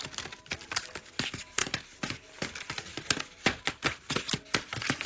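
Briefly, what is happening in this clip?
Folded-paper dragon puppet tapping for ASMR.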